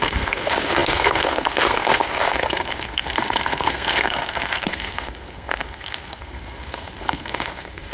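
Irregular rustling and crackling with scattered sharp clicks from a handheld camera being moved and dry grass and dirt being brushed, busiest in the first half and quieter from about five and a half seconds in.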